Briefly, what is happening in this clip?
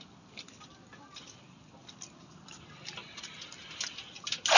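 Water sloshing and splashing as small eels are handled in a metal basin and released into a muddy pond. It comes in a handful of short splashes.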